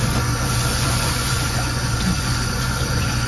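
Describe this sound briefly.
Tap water pouring over a hot, freshly welded steel round-bar hand in a utility sink, quenching it as steam rises. A steady low machine hum runs underneath.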